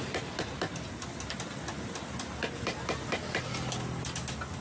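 Small hammer tapping on a rubber tyre tub in quick runs: about five blows in the first second, five more around the middle, then a few lighter taps. A steady low hum sits underneath.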